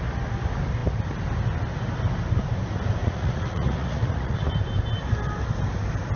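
Steady, loud rumble of a moving vehicle's engine and travel noise, unbroken throughout.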